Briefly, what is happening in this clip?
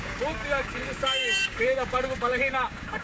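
A man speaking Telugu without pause.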